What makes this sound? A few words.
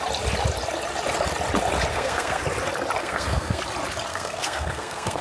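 stream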